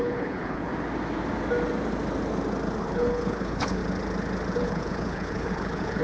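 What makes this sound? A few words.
crossing bell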